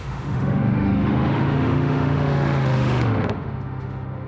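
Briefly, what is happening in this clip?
1967 Chevy C10's 383 V8 running through a Black Widow exhaust with Neighbor Hater mufflers, routed out the back, as the truck drives by under throttle. The deep exhaust note swells and rises in pitch.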